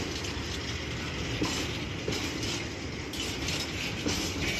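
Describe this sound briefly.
Freight train of old four-axle Zaes-z tank wagons rolling past close by.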